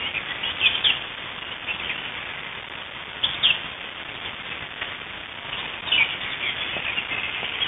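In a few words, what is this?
bird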